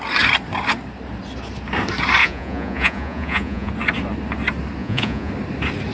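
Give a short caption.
Plywood formwork sheets being handled and marked out on sawhorses: irregular scraping and rubbing of plywood, with scattered sharp taps.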